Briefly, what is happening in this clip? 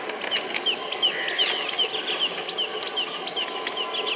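Birds chirping.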